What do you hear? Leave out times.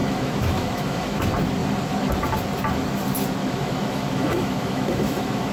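Scattered light clicks and knocks of painting tools and small objects being handled on a work table.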